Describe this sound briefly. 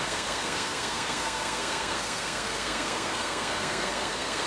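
Steady rushing air noise of a CNC through-feed drilling machine and its dust extraction running, with faint short whines that come and go.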